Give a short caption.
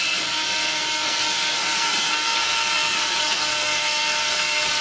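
Starter motor spinning the rebuilt Bentley 6.75-litre V8 over with the spark plugs out: a steady, even whirring whine. The engine is being cranked to prime the oil system and build oil pressure.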